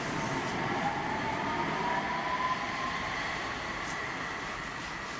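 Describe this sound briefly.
OC Transpo O-Train light-rail vehicle (Alstom Citadis Spirit) moving past the platform: steady rumble and wheel noise with an electric motor whine that rises slightly in pitch.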